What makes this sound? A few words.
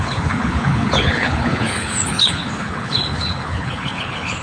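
honeybee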